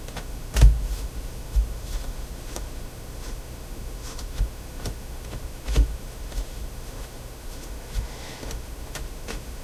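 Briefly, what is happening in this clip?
Glossy 2016 Panini Phoenix football cards being flipped through by hand: scattered light clicks and slaps of card against card. A few louder knocks come through.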